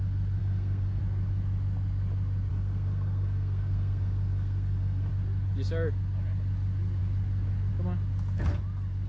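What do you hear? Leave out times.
A lifted full-size pickup truck's engine running at a slow crawl as it creeps down a rutted dirt trail.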